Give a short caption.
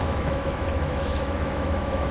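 Male jerabang cricket chirping steadily, high and shrill, over a steady low rumble.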